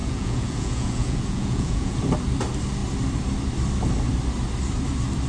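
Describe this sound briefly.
Steady low background rumble.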